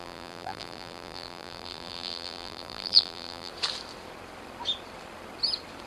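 Four faint, short, high-pitched animal chirps about a second apart, starting about halfway through, the first the loudest, over a steady hiss.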